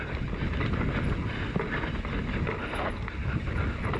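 Mountain bike descending a dry dirt singletrack: tyres rolling over dirt and stones and the bike rattling over bumps, a steady rumble with constant clatter. Wind noise on the camera microphone.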